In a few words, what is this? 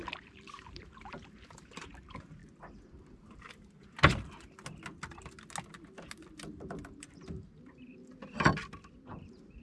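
wooden boat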